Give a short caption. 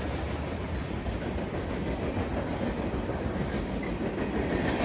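Freight train cars rolling past close by: steel wheels rumbling and clattering over the rail joints in a clickety-clack.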